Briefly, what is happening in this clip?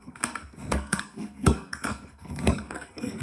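GAN Megaminx, a twelve-sided plastic twisty puzzle, being turned with one hand while it rests on a wooden tabletop: a fast, irregular run of plastic clicks and clacks as the faces snap round.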